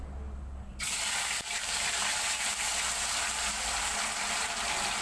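A slab of tofu goes into hot oil in a wok about a second in, setting off a loud, steady sizzle of deep frying.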